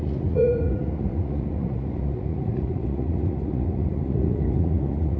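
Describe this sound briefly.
Steady low rumble of a Boeing 747's engines and running gear heard from inside the cabin as the jet taxis.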